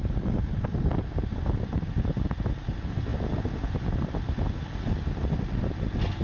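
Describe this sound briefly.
Tractor and Asa-lift mini combi carrot harvester running in the field: a steady low engine drone mixed with the harvester's many small knocks and rattles.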